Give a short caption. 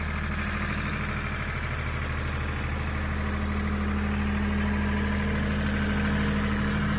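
Perkins diesel engine of a Mosa GE 35 PSX super-silenced generator set running steadily at constant speed with its canopy lid open.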